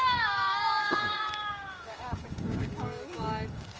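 A child's long, high-pitched squeal, held steady and then trailing off and falling slightly about two seconds in. A low rumble and faint voices follow.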